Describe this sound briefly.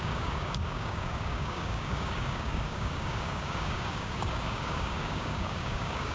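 Strong gusty tropical-storm wind buffeting the microphone, a steady rushing noise with heavy low rumble.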